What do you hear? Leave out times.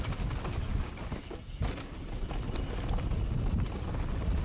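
Ride noise from a helmet camera on a downhill mountain bike descending a steep, loose dirt trail: tyres crunching and skidding over dirt and rocks, the bike rattling over bumps with scattered sharp knocks, and wind buffeting the microphone as a heavy low rumble.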